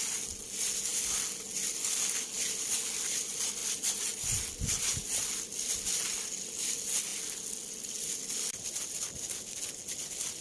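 Gloved hand kneading and squeezing raw ground pork and beef burger mix in a stainless steel bowl: irregular wet squelching and plastic-glove rustling, with a few dull knocks against the bowl near the start and about four seconds in.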